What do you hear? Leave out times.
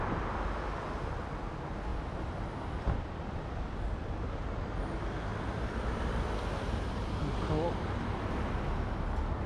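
Street traffic heard from a moving bicycle, with a steady low rumble at the microphone.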